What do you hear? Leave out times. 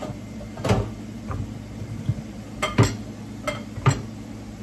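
Kitchen clatter of dishes and utensils.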